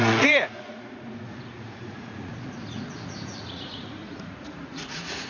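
A man shouts over the steady low drone of a low-flying aircraft passing overhead. The loud part cuts off suddenly about half a second in, leaving a fainter drone and outdoor background noise.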